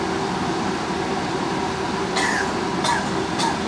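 A man coughing three short times, starting about two and a half seconds in, from a sip of raw homemade white lightning, a harsh high-proof distilled spirit.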